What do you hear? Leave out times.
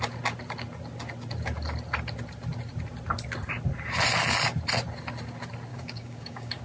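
Close-up eating sounds of instant ramen with bean sprouts: noodles slurped and crunchy bean sprouts chewed in irregular bursts.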